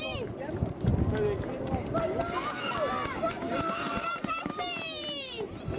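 Children's high voices calling out and chattering among a crowd of spectators, densest in the second half, with sharp ticks scattered through.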